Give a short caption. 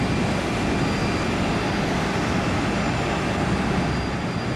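Steady jet aircraft turbine noise.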